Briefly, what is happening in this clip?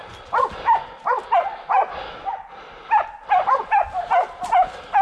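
Hunting dogs barking in quick, repeated runs with short pauses, baying at a wild boar they have brought to a stop.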